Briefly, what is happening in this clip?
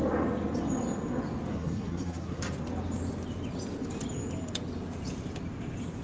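Small birds chirping in short high calls over a steady low rumble of traffic, with a quick run of repeated calls late on.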